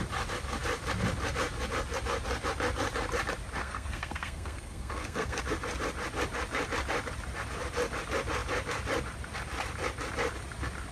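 Rapid rasping, scraping strokes, like cutting or sawing through wood, coming in bursts of one to three seconds with short pauses in between.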